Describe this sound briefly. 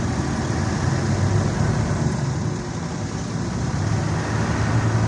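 Steady engine hum and road noise of a vehicle driving along a highway, heard from inside the cabin.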